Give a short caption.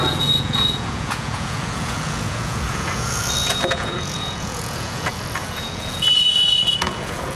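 Street traffic: vehicle engines running past.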